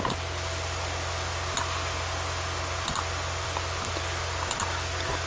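A handful of sharp computer mouse clicks, spaced a second or so apart, over a steady low hum.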